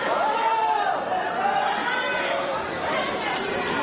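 Chatter of many overlapping voices in a large sports hall, with people calling out over it during the first second.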